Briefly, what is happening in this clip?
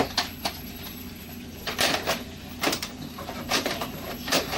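Scattered sharp clicks and knocks, coming in irregular clusters, as of hands handling things and pressing the buttons of a small TV-video combo.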